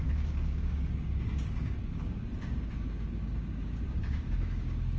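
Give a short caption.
Volvo B5LH hybrid double-decker bus heard from inside on the upper deck while under way.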